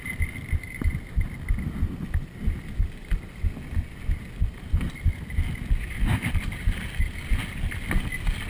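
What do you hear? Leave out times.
Mountain bike riding fast down a dirt trail: tyres rumbling over the dirt and the bike rattling, with wind on the microphone. It gets louder as the bike picks up speed.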